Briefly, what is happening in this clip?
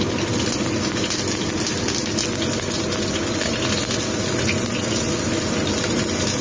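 Oil sizzling steadily as fish-stuffed eggplant slices shallow-fry in a nonstick pan, with a few faint spattering ticks and a steady low hum underneath.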